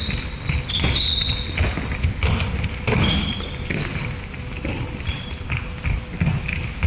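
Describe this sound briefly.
Handballs bouncing and thudding on a wooden sports-hall floor at irregular intervals, mixed with the short high squeaks of sneakers on the floor. The sounds echo through the hall.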